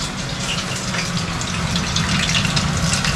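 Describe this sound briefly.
Vegetable fritters deep-frying in a pot of oil.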